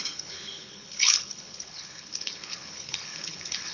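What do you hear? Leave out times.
Rice-flour chips deep-frying in hot oil in a wok: a steady sizzle, broken by a slotted spoon scraping and clinking against the pan a dozen or so times.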